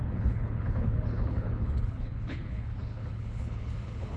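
Steady low rumble of road traffic on the bridge overhead, with a few faint clicks.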